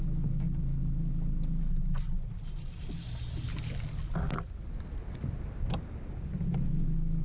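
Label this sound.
trolling motor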